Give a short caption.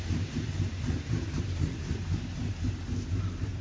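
A 1995 Chevrolet 2500 pickup's 6.0 L Gen IV LS V8, fitted with a Brian Tooley Racing Stage 4 truck cam, idling steadily through true dual exhaust with glasspack mufflers.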